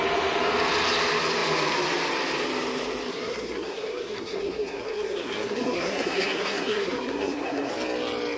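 A pack of NASCAR Cup Series stock cars racing past, the sound of several V8 engines blended together, with their pitch falling as the cars go by.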